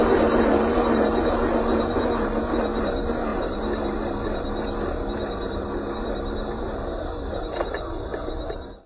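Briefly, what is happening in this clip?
Insects trilling in a steady, high, pulsing tone over the running noise of an RC truck's small electric motor and metal drivetrain. The running noise fades as the truck drives off over dry dirt.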